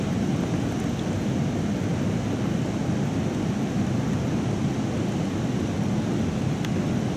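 Steady hiss of light rain falling on a pond's surface, with a faint tick or two from single drops.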